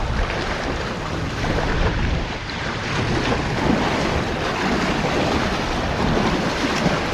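Wind buffeting the microphone over small lake waves washing and splashing against shoreline rocks.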